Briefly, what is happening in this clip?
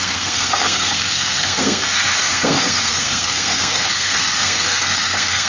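Chopped capsicum, tomato and carrot sizzling in hot oil in a kadai: a steady, loud hiss of frying, with a spatula stirring through the vegetables.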